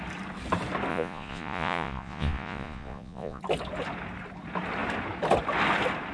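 Water slapping and lapping against the hull of a small boat drifting on swell, swelling about every two seconds, with wind on the microphone and a few light clicks.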